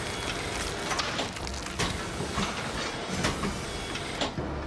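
Mechanical mosasaur jaw model working a hunk of ballistics gel: a continuous mechanical clatter over a low hum, with sharp clacks about every half second to one second.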